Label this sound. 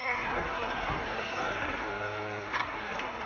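bicycle bell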